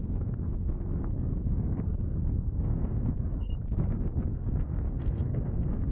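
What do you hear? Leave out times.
Wind buffeting the microphone: a steady, loud low rumble, with a few faint clicks scattered through it.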